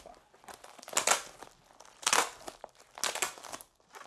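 Black plastic poly mailer bag crinkling as hands grip and pull at it, trying to tear it open. There are three louder crinkles about a second apart, with softer rustling between them.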